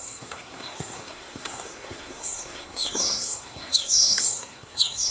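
Small birds chirping: a run of short, high chirps, then three louder clusters of quick chirps in the second half.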